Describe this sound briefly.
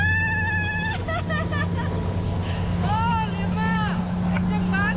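A motorboat's engine opens up and runs steadily as the boat gathers speed.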